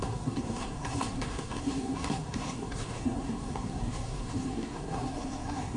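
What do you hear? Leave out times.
Metal ladle stirring vegetables and spices in a pressure cooker on a gas stove, with scattered sharp clinks of the ladle on the pot.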